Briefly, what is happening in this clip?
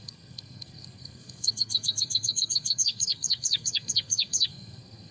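White-headed munia singing.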